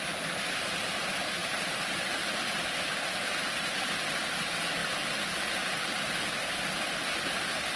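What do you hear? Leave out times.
Small waterfall cascading down stepped rocks: a steady, even rush of falling water.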